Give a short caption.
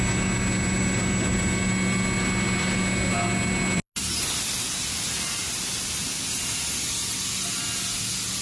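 CNC milling machine's spindle cutting a steel mould with coolant, a steady hum with fixed whining tones.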